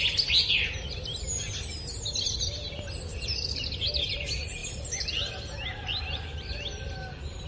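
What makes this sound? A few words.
songbirds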